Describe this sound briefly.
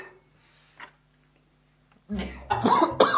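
A man coughing after swallowing canned-tuna liquid.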